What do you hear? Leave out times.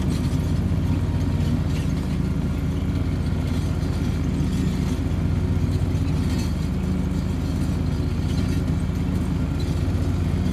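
Cub Cadet 2084 super garden tractor's air-cooled engine running steadily under load, driving a 60-inch belt-driven mower deck while mowing grass.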